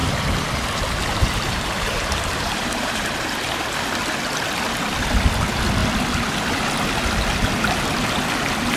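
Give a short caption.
Small forest brook running over rocks and stones in shallow riffles: a steady rushing and gurgling of water.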